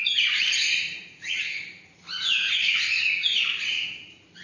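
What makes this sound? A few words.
cockatiel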